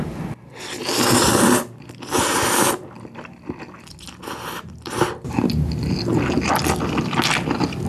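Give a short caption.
Close-miked eating: ramen noodles from budae-jjigae slurped up in several long noisy pulls, with wet chewing and small clicks between them.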